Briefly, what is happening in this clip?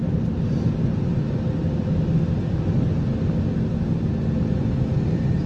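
Steady cabin drone of an Airbus A320-214 climbing after takeoff, heard from inside the cabin at a seat over the wing: the CFM56 turbofans' deep rumble mixed with airflow noise, with a faint steady hum running through it.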